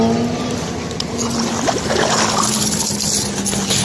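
A steady low motor hum, with an engine rising in pitch and fading out in the first half second, and a single sharp click about a second in. Faint water splashing comes from a hooked bass being brought to the bank.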